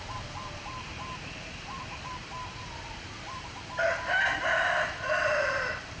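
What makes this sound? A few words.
rooster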